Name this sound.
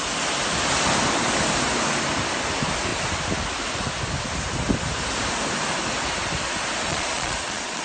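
sea waves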